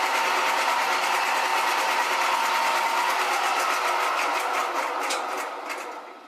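BDB-929 metal lathe running with a green abrasive pad held against the spinning metal bar. About three seconds in, the rubbing tone fades as the pad comes off. Near the end the lathe is switched off and spins down, the sound dropping away.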